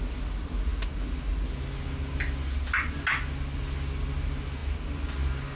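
White cockatoo eating a strawberry held in its foot: a few soft beak clicks and two short sharp sounds about two and a half seconds in, over a steady low hum.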